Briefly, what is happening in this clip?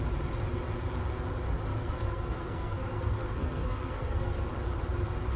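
Overwintering honeybee colony humming inside its hive, a steady low drone with faint higher tones above it, picked up close by at the inner-cover hole.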